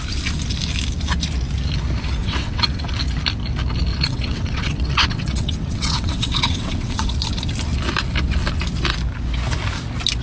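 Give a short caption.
Close-up eating sounds: crispy-coated Korean fried chicken wings crunching and being chewed.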